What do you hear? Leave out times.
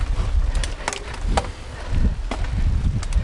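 Mountain bike ridden over a rough dirt trail, picked up by a handlebar-mounted action camera: frequent clicks and rattles of the bike over bumps, over a steady low rumble of wind on the microphone.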